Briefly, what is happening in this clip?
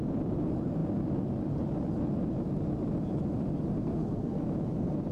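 Steady low rumble of jet airliner cabin noise in flight, the engines and the rush of air over the fuselage heard from a window seat, with no distinct events.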